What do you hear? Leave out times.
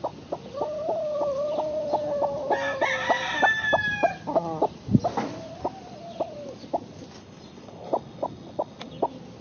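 Chickens scratching and dust-bathing in dry leaves and dirt, a steady scatter of small scratches and clicks.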